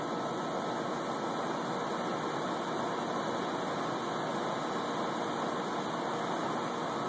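Helicopter in flight: steady, unbroken engine and rotor noise.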